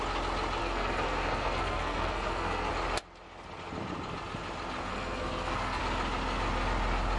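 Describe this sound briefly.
1996 Ford F800 dump truck engine idling steadily.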